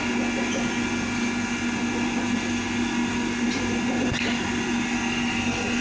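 Steady mechanical hum in the room, with a single knock about four seconds in as a small glass bottle is set down on the table.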